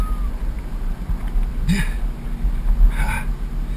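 Wind buffeting a GoPro microphone as a bicycle rolls along a paved path, a steady low rumble. A few brief, higher-pitched squeaks or calls come through about two and three seconds in.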